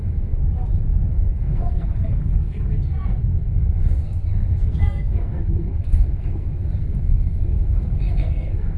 Xinyi District, Taipei - Chu-Kuang Express
from Taipei Station to Songshan Station, Train broadcast messages, Binaural recordings, Zoom H4n+ Soundman OKM II